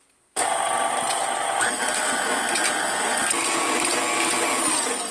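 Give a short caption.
Electric stand mixer with a wire whip: a few clicks and knocks.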